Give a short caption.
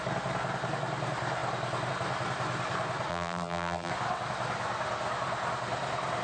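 2005 Harley-Davidson Ultra Classic's V-twin engine idling steadily and loudly through its Screaming Eagle aftermarket exhaust.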